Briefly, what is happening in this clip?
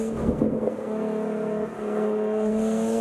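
Nissan 370Z's 3.7-litre V6 through a single-exit Tomei Ti titanium exhaust, pulling away and accelerating through the gears: the pitch climbs in each gear and drops back at three upshifts.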